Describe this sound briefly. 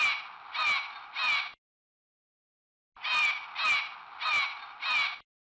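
Bald eagle calling.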